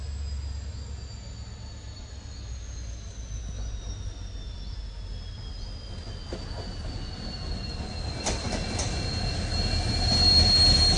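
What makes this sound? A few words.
train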